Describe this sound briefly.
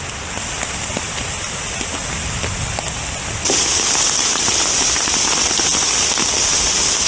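Steady rain falling on woodland and on a tarp and tent: an even hiss with scattered drips.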